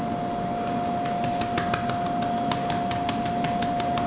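A steady high hum, with light, irregular clicks and taps from about one and a half seconds in as hands press and reshape a rolled-out round of pie dough on a floured wooden board.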